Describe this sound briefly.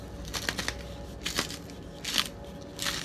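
A plastic sauce bottle being handled and turned in the hands.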